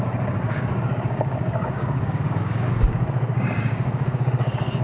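Motorcycle engine running steadily, with a single sharp knock about three seconds in.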